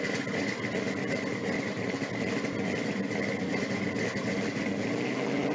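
Car engine idling loudly and steadily, with a thin steady whine running above it.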